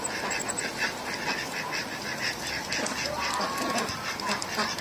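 Domestic hen making faint, soft clucking sounds, with a faint rapid ticking behind them at about four or five a second.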